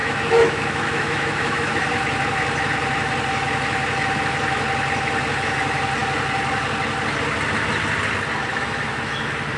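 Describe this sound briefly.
Humvee's V8 diesel engine idling steadily.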